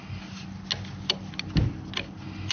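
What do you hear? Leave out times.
Phillips screwdriver turning in the anodized metal gear shift extender tube on a Can-Am Ryker shifter, backing out the stainless steel screw: many scattered sharp metallic clicks and scrapes over a steady low hum.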